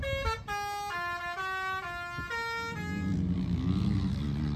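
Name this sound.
horn, motorcycle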